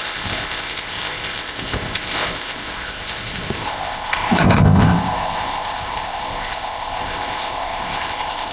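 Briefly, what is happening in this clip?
Oiled flatbread batter sizzling on a hot flat iron griddle just after being turned over, the oiled side now frying against the pan.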